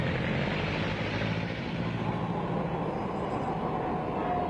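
An engine-driven street tram running: a steady mechanical drone with a low engine hum, under general street noise.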